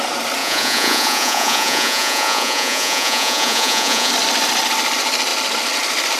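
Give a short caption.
Countertop food processor motor switched on and running steadily with a whine, blending a thick tahini dip while olive oil is added through the feed tube.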